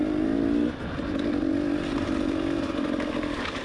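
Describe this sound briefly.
Dirt bike engine under way on a rough trail.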